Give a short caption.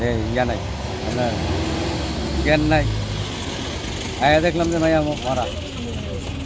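A man speaking in short broken phrases, with pauses between them.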